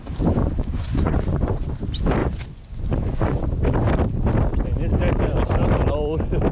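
Strong wind buffeting the microphone with a constant low rumble, while tall dry grass rustles and crunches in quick irregular bursts as someone pushes and climbs through it.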